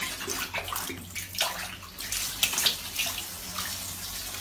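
Water running and splashing, a steady wash broken by many small irregular splashes and drips.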